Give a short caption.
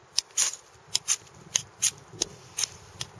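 Knife spine scraped repeatedly down a ferro rod to throw sparks onto fatwood tinder.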